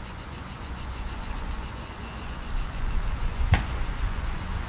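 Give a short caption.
Insects chirring steadily in fast, even pulses.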